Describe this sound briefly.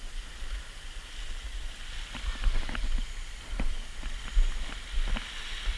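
Low wind rumble on the microphone with scattered sharp clicks and knocks, over a faint steady hiss of the sea.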